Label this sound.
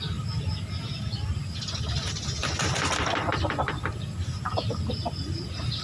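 rooster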